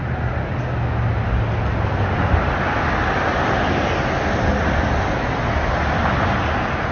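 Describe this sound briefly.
City street traffic.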